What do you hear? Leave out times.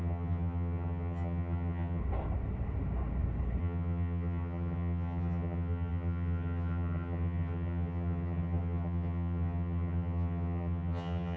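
Keisei Skyliner train running at speed: a steady low rumble of wheels on rail with a faint steady whine above it and a few light clicks.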